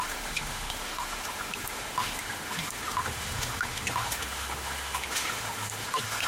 種瓜坑溪, 成功里 Puli Township - Sound of water droplets
streams, Sound of water droplets
Zoom H6 XY